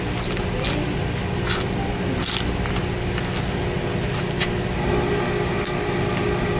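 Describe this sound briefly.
Small plastic Lego pieces clicking and clattering as they are picked through on a tabletop.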